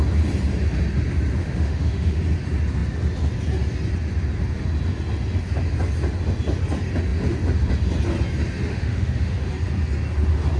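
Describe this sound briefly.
Freight train of hopper cars rolling past: a steady low rolling noise of steel wheels on rail.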